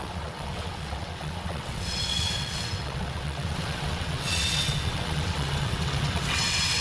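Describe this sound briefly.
2TE10U twin-section diesel-electric locomotive passing close by with a freight train: the low rumble of its two-stroke diesel engines grows steadily louder.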